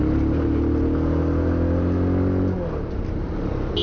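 Motorcycle engine pulling through city traffic, its pitch rising slightly, then the engine note drops off about two and a half seconds in. A vehicle horn sounds briefly near the end.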